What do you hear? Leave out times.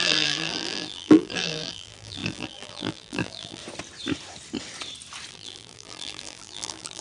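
Pigs in a pen grunting and moving about.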